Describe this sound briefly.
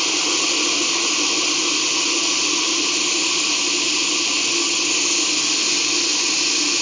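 Steady hiss of hot air from a rework heater blowing up under a circuit board to melt the solder while a replacement power connector is being soldered on.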